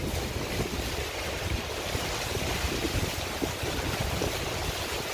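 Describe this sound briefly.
Heavy rain falling steadily, with gusty wind rumbling on the microphone.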